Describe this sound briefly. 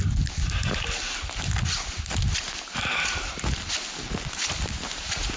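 A person breathing hard while trudging on foot through deep powder snow, with the soft crunch of boot steps.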